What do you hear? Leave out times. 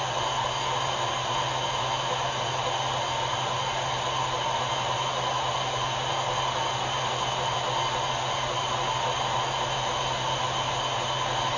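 Wall-mounted window air conditioner running, a steady rush of blown air over a low motor hum.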